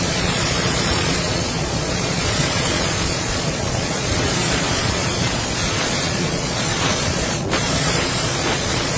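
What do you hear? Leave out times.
Air spray gun (Iwata Supernova LS400) hissing steadily as it atomises clear coat onto a car panel.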